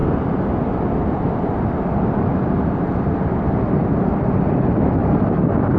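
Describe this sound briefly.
Distant jet engine rumble from a four-engine Airbus airliner on the runway.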